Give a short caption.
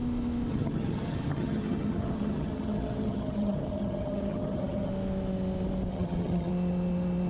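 Kawasaki Ninja ZX-25R's 250 cc inline-four with a Yoshimura R-11 exhaust, heard from the rider's seat under a steady wind rush: the engine note climbs as the bike accelerates, holds steady at cruising speed.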